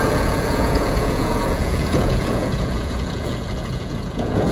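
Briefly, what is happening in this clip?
Engine of a 1923 Leyland SG7 bus running as the bus drives off, the sound fading steadily as it moves away.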